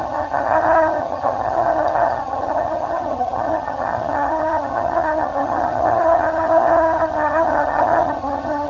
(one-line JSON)
{"title": "Danube Canal Vienna - Riverharp Recording", "date": "2012-09-28 18:16:00", "description": "Approx. 7m of 0.5mm nylon line with 500g metal weight suspended in current from pole. Schaller Oyster piezo pick up as contact mic on small wooden plate connected to string. Recorded with Zoom H1. mono.", "latitude": "48.25", "longitude": "16.37", "altitude": "162", "timezone": "Europe/Vienna"}